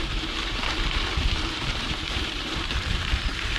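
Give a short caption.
Wind rushing and buffeting over the microphone of a moving bicycle, a deep gusty rumble with a steady hiss over it.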